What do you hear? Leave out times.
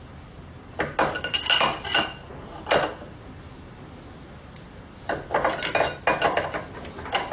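Steel spanners clinking and scraping against the collet nut and spindle of a Schaublin 102 lathe's collet chuck as the collet is locked up. The metallic clicks come in three clusters.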